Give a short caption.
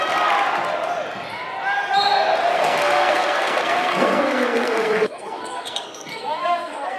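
A basketball team shouting together in a huddle.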